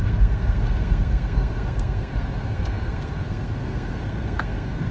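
Steady low rumble of a car driving slowly, heard from inside the cabin, with a couple of faint clicks.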